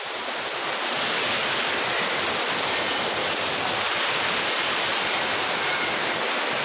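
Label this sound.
creek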